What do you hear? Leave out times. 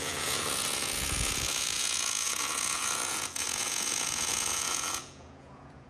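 Welding arc sizzling steadily.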